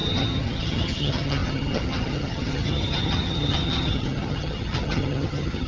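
Passenger train rolling along the tracks: a steady low rumble with the clack of wheels over the rail joints. A thin high squeal sounds twice, once at the start and again about three seconds in, each lasting about a second.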